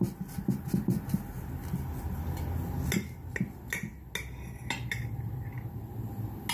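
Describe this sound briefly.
A kitchen knife cutting slices from a loaf of banana bread, the blade clicking and tapping against the serving platter.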